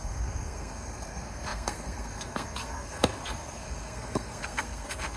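Tennis rally: sharp pops of racket strikes and ball bounces, the loudest about two and a half seconds in, with a run of fainter clicks near the end. Under them, a low steady hum and a thin, steady high whine.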